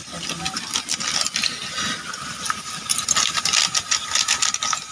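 A plastic chilli-powder packet crinkling and crackling as it is torn open by hand, the crinkles thickest in the second half. Underneath is a steady low sizzle from onions frying in an iron kadai.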